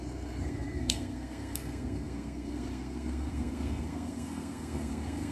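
Two light clicks, about half a second apart, as a control cable's inner wire and spring are handled, over a steady low mechanical hum.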